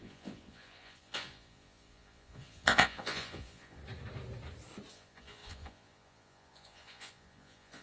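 Light clicks and taps of a stylus on an iPad's glass screen during handwriting, with a sharper clatter about two and a half seconds in.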